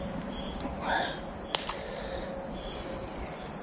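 Steady, high-pitched insect chorus in creekside woods. A single sharp click comes a little under two seconds in.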